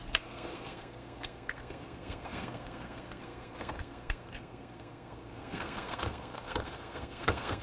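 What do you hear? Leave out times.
A cloth shop towel rubbing and scrubbing over a soapy motorcycle brake caliper, an irregular scratchy rubbing with scattered small clicks as the caliper is handled.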